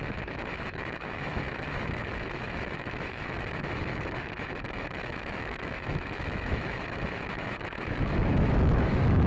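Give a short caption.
Electric motor and propeller of a ParkZone T-28 RC plane, heard through its onboard camera's microphone, with heavy wind rush over the mic and a steady low hum.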